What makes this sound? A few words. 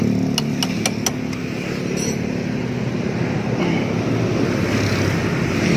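hammering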